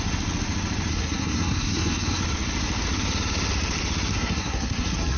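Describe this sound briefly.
Yezdi Roadster motorcycle's 334 cc single-cylinder engine running steadily at low revs as the bike is ridden slowly.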